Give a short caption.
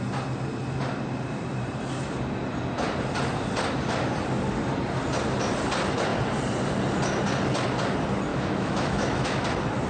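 R142 subway train standing in the station with a steady low hum.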